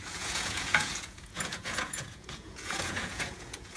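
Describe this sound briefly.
Artificial flowers and leafy stems rustling and crinkling in irregular bursts as hands push and rearrange them.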